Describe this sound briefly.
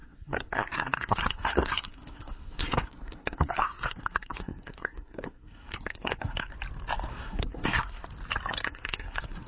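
Sea water sloshing and gurgling as a freediver dives and resurfaces, heard partly from underwater, with frequent sharp clicks and knocks.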